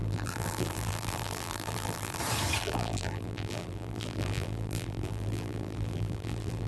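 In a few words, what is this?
water tap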